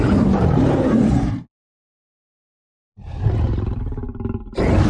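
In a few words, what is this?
lion roar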